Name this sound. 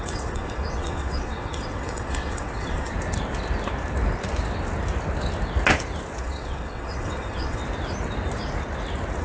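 impact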